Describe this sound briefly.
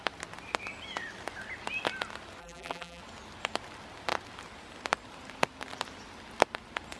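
Irregular sharp taps of a great tit's beak pecking at a hawk-moth caterpillar pinned to the ground. Brief high chirping bird calls come in several times.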